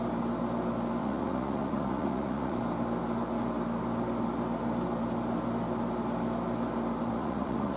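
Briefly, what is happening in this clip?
Steady machine hum, a low droning tone over a light hiss.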